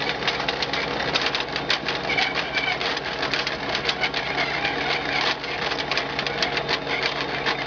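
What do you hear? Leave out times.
Heavy diesel truck engines running steadily, hauling wind-turbine blades.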